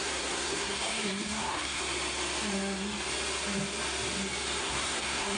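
Hand-held hair dryer blowing steadily, a continuous rushing airflow with a low motor hum underneath, and faint voices just audible beneath it.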